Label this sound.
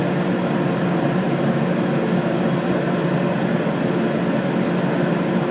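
machine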